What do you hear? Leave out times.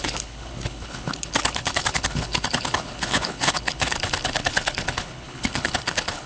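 Felting needle stabbing rapidly into a ball of white wool on a burlap-covered felting pad: quick runs of sharp pokes separated by short pauses.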